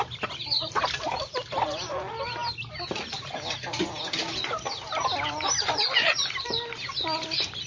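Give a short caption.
A flock of chickens (hens, a rooster and young birds) clucking and peeping continuously while they feed, a dense stream of short high calls.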